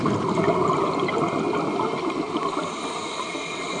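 Air bubbling underwater, a dense bubbling rush that starts strongly and eases a little after about three seconds.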